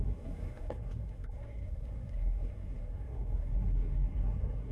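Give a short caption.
Car interior noise from a windscreen-mounted dashcam: a steady low engine and road rumble as the car pulls away from walking pace and speeds up to about 17 mph.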